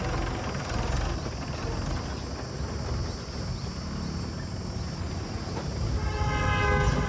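Mahindra tractor's diesel engine running steadily as it pulls a trolley loaded with earth. About six seconds in, a held, pitched tone like a horn comes in over it and is the loudest sound.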